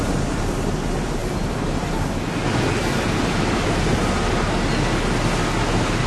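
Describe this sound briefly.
The ferry Mega Express Two moving close by: a steady low engine drone.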